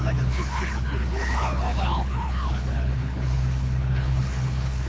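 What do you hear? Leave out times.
Motorboat engine running with a steady low drone, under wind on the microphone and water rushing past the hull.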